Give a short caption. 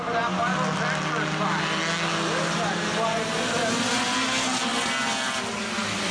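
Engines of a pack of compact stock cars racing on an oval, several heard at once, their pitch rising and falling in sweeps as the cars pass and work through the turns.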